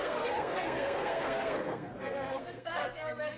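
Many girls' voices chattering at once in a large room. About halfway through, one voice rises clearly above the rest.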